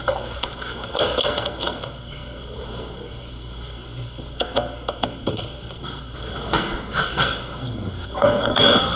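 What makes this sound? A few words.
metal parts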